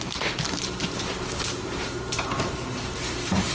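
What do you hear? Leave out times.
Paper rustling and crinkling as a hardcover book and its dust jacket are handled.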